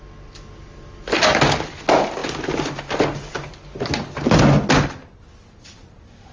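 A run of loud knocks and thuds, clattering for about four seconds and then stopping.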